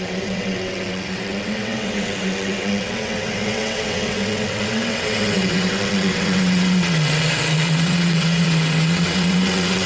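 Pro Stock pulling tractor's turbocharged diesel engine working hard under full load as it drags the weight-transfer sled down the track. Its pitch wavers, dips briefly about seven seconds in and climbs back, and it gets louder toward the end.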